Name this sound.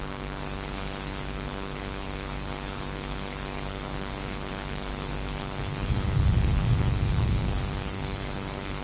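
thunder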